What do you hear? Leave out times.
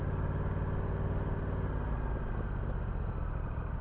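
A Honda Rebel 1100 DCT's parallel-twin engine, heard from the rider's seat while riding at low speed.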